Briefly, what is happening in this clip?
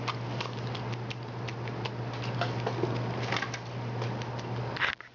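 Dog's wet lip-smacking and tongue clicks, a quick irregular run of small clicks, as it works at peanut butter stuck to the roof of its mouth.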